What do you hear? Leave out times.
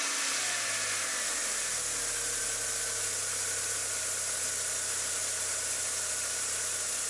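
A 1999 VW Passat's 1.8-litre turbo four-cylinder engine idling with a strong steady hiss.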